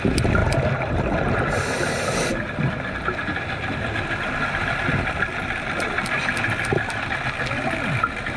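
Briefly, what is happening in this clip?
Muffled underwater sound through a camera housing: a steady low rumble.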